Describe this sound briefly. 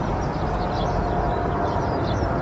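Distant steady rumble and whine of an Airbus A380-841's four Rolls-Royce Trent 900 engines at approach power on final approach.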